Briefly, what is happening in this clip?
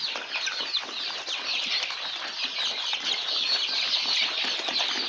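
A coop-full of young chickens cheeping and peeping all at once, a dense, steady chorus of many overlapping high calls.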